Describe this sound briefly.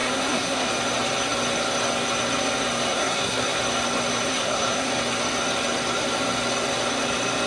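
Metal lathe running steadily, its chuck spinning as an aluminum slug is faced off, with a steady mechanical hum and whine.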